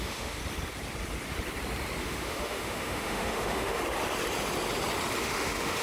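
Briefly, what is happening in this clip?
Small sea waves breaking and washing up onto the beach.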